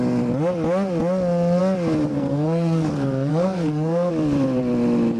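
Ski-Doo MXZ 700's two-stroke twin engine running under throttle, its pitch steady at times and rising and falling with quick throttle changes about half a second in and again about three and a half seconds in. The exhaust is damaged and unrepaired, and the rider says it sounds pretty terrible.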